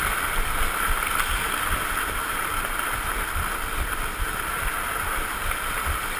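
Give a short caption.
Wind and rolling noise from a mountain bike ridden over a dirt track, picked up by a rider's action camera: a steady hiss with frequent small low thumps from the bumps.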